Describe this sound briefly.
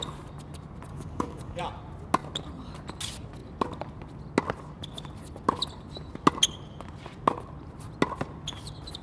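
Tennis balls being struck by rackets and bouncing on a hard court.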